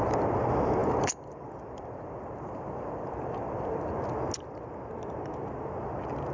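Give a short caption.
Close-up mouth sounds of a hard-candy lollipop being licked and sucked, with a few sharp wet smacks, over a steady low rumbling background noise.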